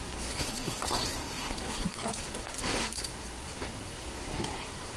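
Bull terrier nosing and mouthing at a lemon on the carpet: scattered small clicks and knocks, busiest in the first three seconds, with the loudest a little past two seconds in.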